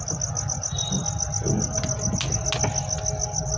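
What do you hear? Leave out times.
Crickets chirping in a steady, fast-pulsing high trill.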